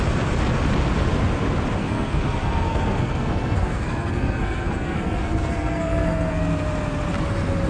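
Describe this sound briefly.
Riding a Sur Ron electric dirt bike through city traffic.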